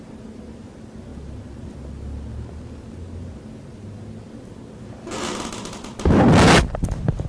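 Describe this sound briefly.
Low steady room hum.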